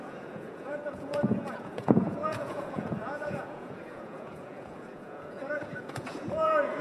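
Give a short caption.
Kickboxing strikes landing in the ring.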